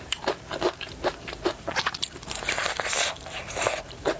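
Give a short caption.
Close-miked chewing of crispy fried chicken.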